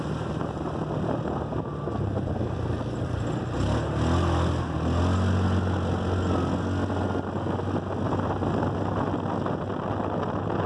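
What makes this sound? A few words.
UTV engine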